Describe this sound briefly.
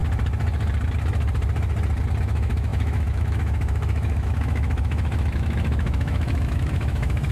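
Engine of a small wooden motor boat running steadily under way: a constant low drone that does not change in pitch or level.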